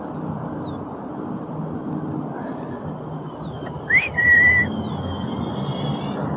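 Scattered bird chirps, the loudest a whistle about four seconds in that rises and then holds for half a second. Under them is a steady low rumble of wind and tyre noise from riding the electric unicycle.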